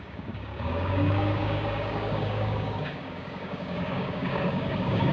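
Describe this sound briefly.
JCB backhoe loader's diesel engine working.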